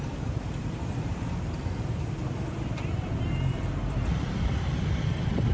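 Street traffic heard from a motorbike in congested city traffic: a steady, loud mix of engine rumble and road noise, heaviest in the low end.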